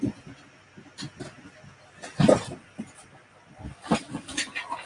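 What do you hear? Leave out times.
Wooden spindles knocking and rattling against each other in a basket as it is handled and set down on the table: scattered light clicks and knocks.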